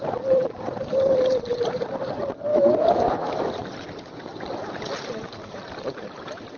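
Water sloshing and splashing as an elephant wades through a lake. In the first half a single long, wavering pitched sound rises in pitch just before it stops.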